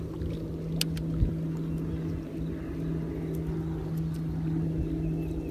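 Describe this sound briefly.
Bass boat's electric trolling motor humming steadily over a low rumble of wind and water.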